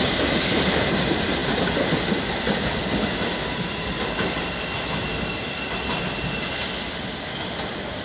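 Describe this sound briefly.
London Underground S Stock train pulling out of the platform.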